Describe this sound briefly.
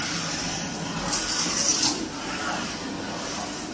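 Bagless cylinder vacuum cleaner switched on and running steadily, its high motor whine coming up just as it starts.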